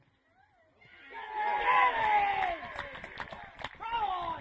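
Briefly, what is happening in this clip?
Several voices of players and spectators shouting and calling across an outdoor football pitch.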